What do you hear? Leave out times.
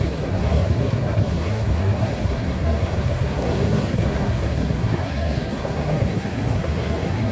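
Covered hopper cars of a long freight grain train rolling past: a steady rumble and clickety-clack of steel wheels on the rails, swelling and easing slightly as the cars go by.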